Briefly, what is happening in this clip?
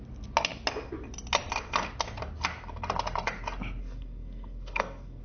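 Irregular light clicks and taps of a new aluminium oil pump being slid over the crankshaft snout and turned into place against a cast-iron engine block, coming in small clusters.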